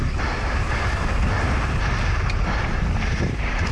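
Wind buffeting the microphone over the steady rumble and rattle of a mountain bike descending fast, at about 25 km/h, on a dry, dusty dirt trail.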